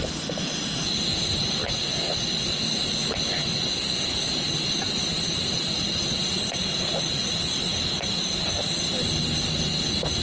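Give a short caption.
A knife cutting through an onion on a plastic cutting board, making irregular sharp knocks as the blade meets the board. A steady high chorus of crickets runs underneath.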